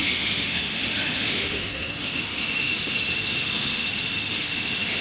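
A train's steel wheels squealing on the rails over a steady rumble, with two high squeal tones; the higher one stops about two and a half seconds in while the lower one holds on. The sound is loudest about two seconds in.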